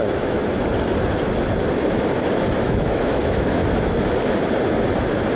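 Fast river rapids rushing steadily around an inflatable raft.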